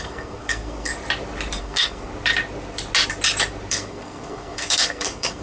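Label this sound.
rifle parts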